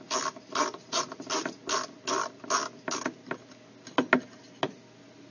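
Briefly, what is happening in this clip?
Screwdriver working the RV door latch and handle screws.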